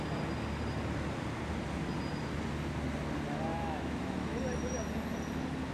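Steady traffic and engine noise with a low hum, and faint voices in the background.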